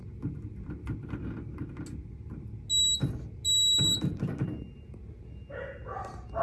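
Keys on a fire alarm control panel's keypad being pressed, with soft clicks throughout and two short high beeps from the panel a little after two and a half and three and a half seconds in, over a steady low hum.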